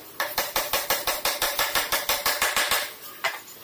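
Hammer driving nails into the top edge of a plywood cabinet panel: a fast, even run of sharp strikes, about six a second, that stops about three seconds in, followed by one more knock.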